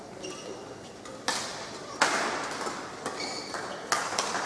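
Badminton rally: crisp racket strikes on the shuttlecock about once a second, five in all, the loudest about two seconds in, with short squeaks of shoes on the court mat between them.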